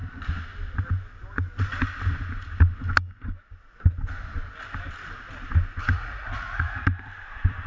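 Inline hockey play heard from the bench boards: repeated deep thumps and knocks on the boards and a few sharp stick clacks, over the echoing din of the rink hall.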